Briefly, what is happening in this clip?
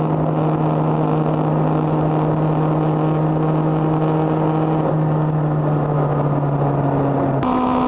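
Suzuki GSX-R600's inline-four engine running at a steady cruise, heard with wind rush from an onboard camera.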